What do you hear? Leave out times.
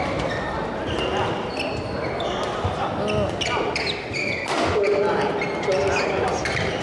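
Badminton doubles rally in a large reverberant gym hall: sharp cracks of rackets striking the shuttlecock.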